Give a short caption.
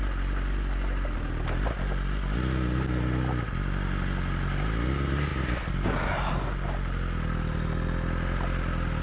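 BMW S1000RR's inline-four engine running at low speed.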